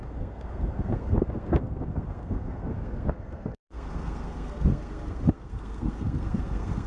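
UAZ jeep driving on a rough gravel road: wind buffeting the microphone over the vehicle's rumble, with frequent short knocks and jolts. The sound cuts out briefly about three and a half seconds in, then the same kind of driving noise resumes.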